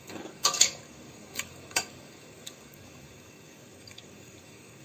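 Boiled chicken pieces being lifted out of a pot of broth one by one: a few sharp clinks and drips against the pot in the first three seconds, then only faint background.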